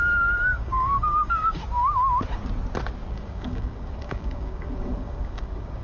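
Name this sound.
whistling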